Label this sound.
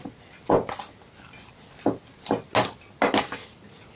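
spoon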